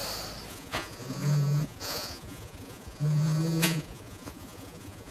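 Dozing pug snoring: two snores about two seconds apart, each followed by a short hissing breath out.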